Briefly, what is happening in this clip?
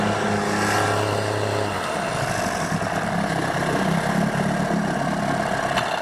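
An 8 hp outboard motor drives an inflatable boat with a steady tone.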